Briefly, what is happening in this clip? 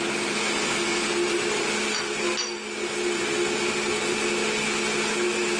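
Vitamix high-speed blender running at a steady speed, blending a thin vegetable soup until smooth.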